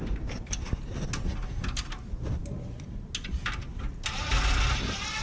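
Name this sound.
impact driver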